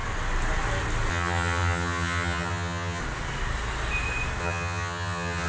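Steady low rumble of a large potter's wheel spinning while wet clay is shaped on it by hand.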